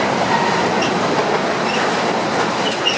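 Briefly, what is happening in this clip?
Freight train of empty double-deck car-carrier wagons rolling past steadily, wheels running on the rails with a clickety-clack over the rail joints.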